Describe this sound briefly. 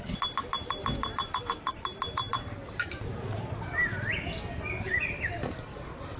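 Birds calling.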